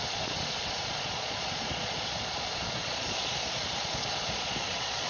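Water in a birch bark bowl bubbling and hissing steadily around a hot rock heated in the campfire, the rock bringing the water toward a boil.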